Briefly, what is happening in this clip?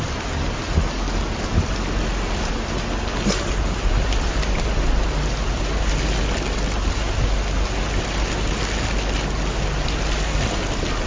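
Torrential rain falling on a car's roof and windshield, heard from inside the cabin as a dense, steady hiss with scattered sharper drop hits over a constant low rumble.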